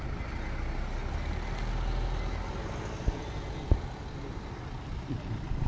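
Steady low rumble of road traffic, a car passing close by, with two short knocks a little past the middle.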